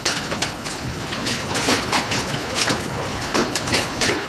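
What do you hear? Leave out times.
Rain falling on a wet tiled patio floor: a dense, steady rush of water with many separate drops splattering close by.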